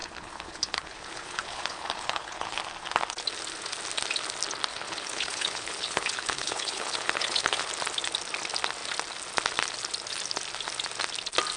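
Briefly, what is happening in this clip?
Coated chicken drumsticks deep-frying in hot oil in a metal wok: a dense sizzle thick with crackling pops, starting abruptly as the chicken goes into the oil.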